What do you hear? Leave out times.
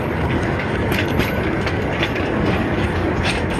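Small 18-inch gauge train of open manrider wagons behind a battery-electric locomotive, running along the track: a steady rattle of wheels on rails, scattered through with frequent clicks and knocks, heard from aboard the wagon.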